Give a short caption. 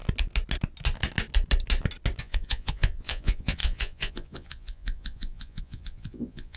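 Plastic model-kit parts clicking and snapping as they are pressed together, with sprue nippers snipping parts off a chrome-plated runner. Many sharp clicks come in quick clusters, with sparser ones between.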